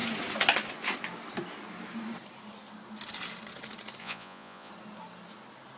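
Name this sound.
bird wings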